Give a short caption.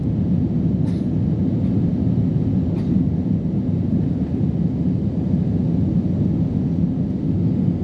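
Steady low roar inside an Airbus A320's cabin as it climbs after take-off: jet engine and airflow noise at an even level.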